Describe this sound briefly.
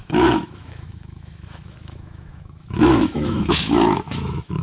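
Wild leopard caught in a steel cage trap growling and snarling.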